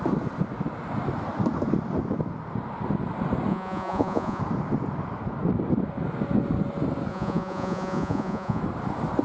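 Wind buffeting the microphone, a steady rough rumble that flickers unevenly with no clear pitch or rhythm.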